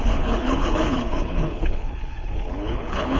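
Traxxas TRX-4 1/10-scale RC crawler's electric motor and geared drivetrain whining as it crawls over rock, the pitch rising and falling repeatedly with the throttle.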